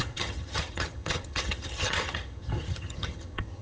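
Tarot cards being shuffled in the hands: a run of quick card snaps, about three or four a second, the loudest about two seconds in.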